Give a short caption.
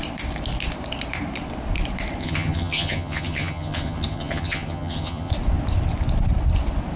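Kitten licking a lickable paste treat from a squeeze tube: an irregular run of small, quick wet smacking clicks of tongue and mouth.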